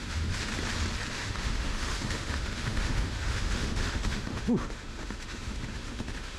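Fezzari Cascade Peak mountain bike rolling along a dirt trail: a steady crackling rustle of the tyres over the ground with low rumble on the camera. One brief rising pitched sound about four and a half seconds in.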